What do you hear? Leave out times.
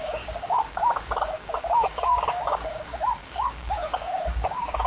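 White-breasted waterhen calling faintly in rapid runs of short notes.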